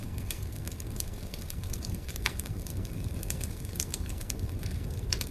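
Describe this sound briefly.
A fire crackling: irregular sharp pops and snaps over a steady low rumble.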